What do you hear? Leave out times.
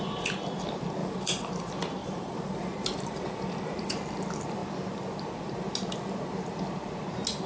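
A person chewing food, with scattered short wet mouth clicks and smacks, over a steady low hum.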